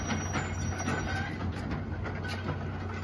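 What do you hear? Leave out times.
Hitachi EX200 hydraulic excavator's diesel engine running steadily as the machine slews and turns, with repeated metallic clanks and squeals from its steel tracks and undercarriage.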